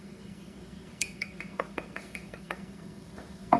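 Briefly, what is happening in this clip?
Small kitchen utensils clinking and tapping around a mixing bowl.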